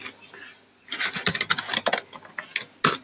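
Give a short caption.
Typing on a computer keyboard.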